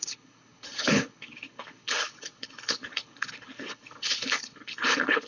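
Plastic-sleeved trading cards rustling and crinkling as a handful is pulled out of a cardboard box, in short irregular bursts, with one sharper knock about half a second in.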